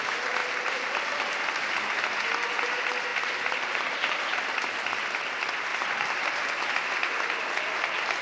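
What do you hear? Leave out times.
A large audience applauding steadily, with a few faint voices in the crowd.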